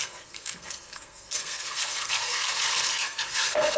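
Wire whisk beating thick pancake batter in a mixing bowl as milk is worked in: rapid scraping strokes of the wires against the bowl. The strokes are soft at first, then faster and louder from about one and a half seconds in, with a knock near the end.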